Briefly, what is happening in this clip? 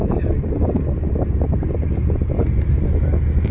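Road noise inside a moving car's cabin at highway speed: a steady low rumble from tyres and engine, with short irregular knocks and rattles over it.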